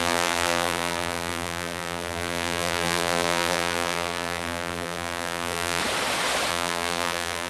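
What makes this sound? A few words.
ocean waves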